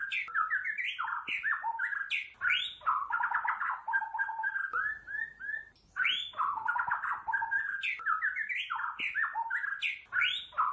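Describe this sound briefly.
White-rumped shama singing a long, fast run of varied whistled and chattering phrases with a few short breaks, recorded as a lure call for trapping the bird.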